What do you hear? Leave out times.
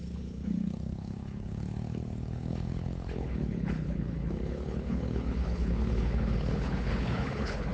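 Engines of a Mitsubishi L300 pickup and an old Mitsubishi light truck revving as they crawl over a deeply rutted, muddy road, the pitch rising and falling.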